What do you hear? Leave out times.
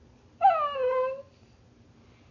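Corgi puppy "talking".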